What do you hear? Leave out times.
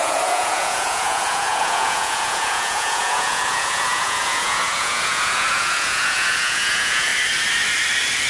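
Electric motor of a marble floor grinding and polishing machine running.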